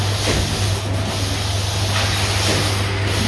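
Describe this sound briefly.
Production-line machinery running, a steady hum under a constant hiss.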